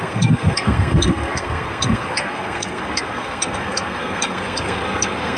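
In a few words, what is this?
turn signal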